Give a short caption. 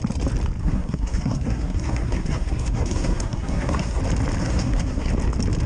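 Mountain bike descending a dirt trail at speed: wind rushing over the microphone and tyres rumbling over rough ground, with frequent small knocks and rattles.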